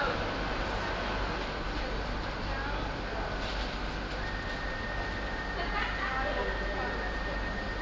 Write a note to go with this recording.
At the platform no.1 of Luxemburg main station. The sounds of a train standing at the platform - engine running - passengers entering the train - a youth group at the platform joking around - the train departure, international city soundmap - topographic field recordings and social ambiences